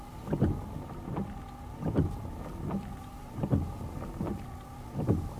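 Rainwater dripping into a drain in a regular rhythm: a heavier plop about every one and a half seconds with a lighter one between each, over a steady faint tone.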